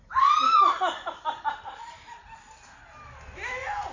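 A high-pitched shriek about a quarter second in, breaking into fast, squealing laughter, with another short shriek near the end.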